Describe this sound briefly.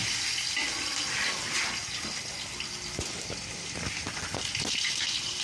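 Sliced onions sizzling in hot oil in a large aluminium pot, a steady hiss.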